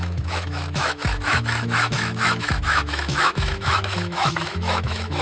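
Wooden frame bow saw, its blade tensioned by a twisted cord, cutting through a log in steady rasping back-and-forth strokes, about three a second.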